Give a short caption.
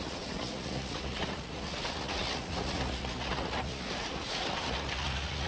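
Wind buffeting the microphone during a fast splitboard descent, with the board hissing and scraping over the snow through the turns.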